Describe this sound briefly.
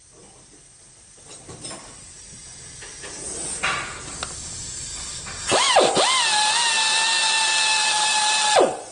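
Small high-speed grinder cutting channels into a worn transmission axle bushing to weaken it for removal.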